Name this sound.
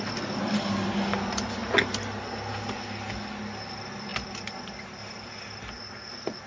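squeegee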